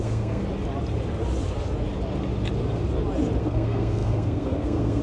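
Roller coaster lift hill drive hauling the train slowly up the vertical lift: a steady low mechanical hum that fades in and out, under the murmur of a crowd.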